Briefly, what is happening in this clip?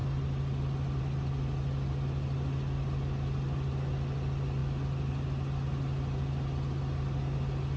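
Helicopter engine and rotor in steady flight, heard from aboard: a loud, even drone with a strong low hum that holds steady throughout.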